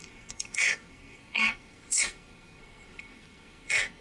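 A woman's voice sounding out the separate sounds of the word "cat" (/k/, /a/, /t/) as short, breathy bursts about half a second apart, for the listener to blend. Near the end she starts the sequence again with another /k/.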